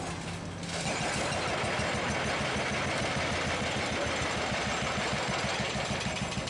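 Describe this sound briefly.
Hydraulic breaker on a demolition excavator hammering concrete in a fast, steady rattle over the diesel engines running.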